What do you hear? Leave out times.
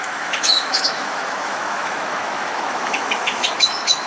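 Steady hum of road traffic going round the roundabout.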